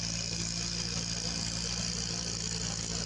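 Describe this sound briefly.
Tractor diesel engine running steadily at a constant pitch, with a steady high hiss above it.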